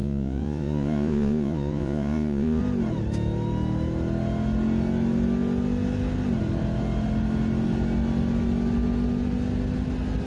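2021 Ram TRX's supercharged 6.2-litre V8 at full throttle, accelerating hard from a standstill, heard from inside the cab. The engine note climbs through the gears, falling at upshifts about three seconds in and again near seven seconds.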